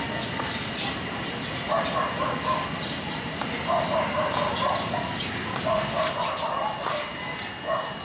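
Bird calls: runs of short repeated notes, starting about two seconds in and recurring through the rest, over a faint steady background with a few light clicks.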